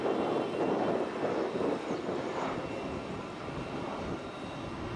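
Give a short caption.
Jet engines of a Vietjet Air Airbus A321 airliner landing.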